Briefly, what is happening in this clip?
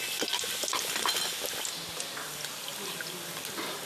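Hot cooking oil sizzling and crackling in a metal kadai.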